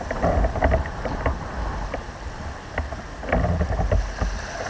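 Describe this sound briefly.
Choppy water splashing and slapping against a kayak's hull as it runs under sail in a fresh wind, in uneven surges, with wind rumbling on the microphone.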